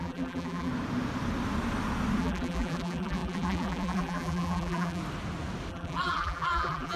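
A steady low hum, then, two-thirds of the way through, a bird starts a quick series of repeated calls, about five in a row.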